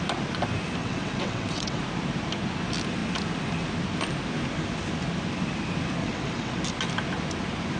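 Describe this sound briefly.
Scattered light metallic clicks and taps of a hand tool being worked on a diesel fuel injector line fitting.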